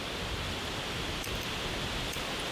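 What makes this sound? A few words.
wind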